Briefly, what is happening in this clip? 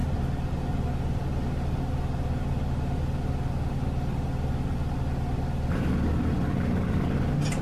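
City bus engine heard from inside the cabin, idling steadily while stopped.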